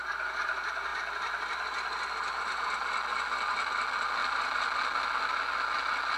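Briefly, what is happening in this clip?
Recorded ALCO 244 diesel engine sound from a QSI Titan model-railroad decoder, played through an HO locomotive's small speaker.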